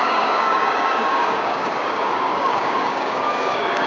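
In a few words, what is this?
crowd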